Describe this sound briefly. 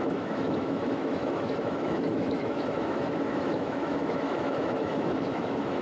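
Keikyu 2100-series electric train running at speed, heard from inside the front car: a steady rumble of wheels on rails with a steady high tone over it.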